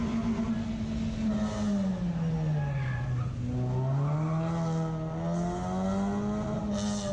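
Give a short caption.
A car's engine being driven hard through a cone slalom course, revving up and dropping back over and over.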